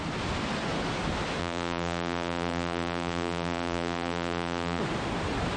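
Waterfall rushing, a loud, steady roar of falling water.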